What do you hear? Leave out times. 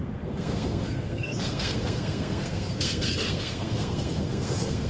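Running noise of a ČD class 451/452 'Pantograf' electric multiple unit heard on board: a steady low rumble of wheels on rail.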